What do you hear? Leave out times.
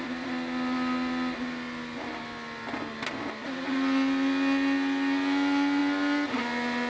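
IndyCar 2.2-litre twin-turbo V6 engines at racing speed.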